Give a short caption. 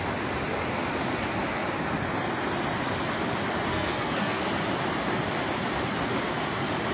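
River water rushing over a small rapid, a steady, even rush of white water.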